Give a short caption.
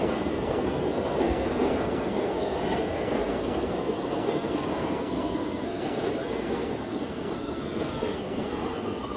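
2023 Kawasaki R211A subway train arriving and running past along an underground platform.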